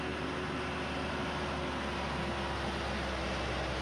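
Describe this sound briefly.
TYM 574 tractor's diesel engine running close by.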